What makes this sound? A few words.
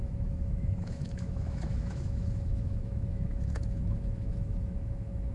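fish splash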